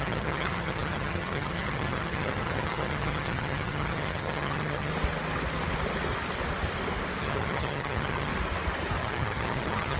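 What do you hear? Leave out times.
Clear, shallow trout stream running over rocks: a steady rush of water.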